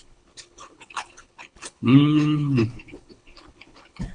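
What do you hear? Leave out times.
Two people chewing mini hamburgers made on soft dinner rolls: wet mouth clicks and soft smacking.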